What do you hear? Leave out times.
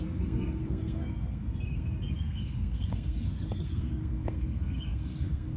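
Small songbirds chirping over and over above a steady low rumble of outdoor background noise.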